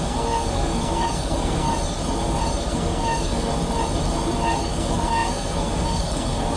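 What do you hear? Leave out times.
Slitting saw on a horizontal milling machine cutting dry into steel, turning slowly under hand feed.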